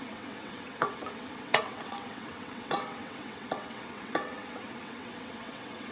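Snow peas frying in a metal pan with a steady sizzle while they are stirred. Five sharp metallic clinks against the pan each ring briefly.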